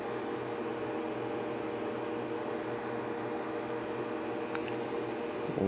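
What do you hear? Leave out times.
Steady room hum with a few fixed low tones.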